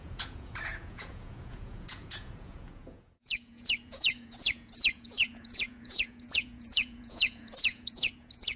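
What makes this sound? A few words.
chick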